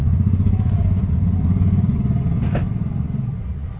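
An engine idling, a low steady drone that fades out about three and a half seconds in, with a single sharp click near the three-second mark.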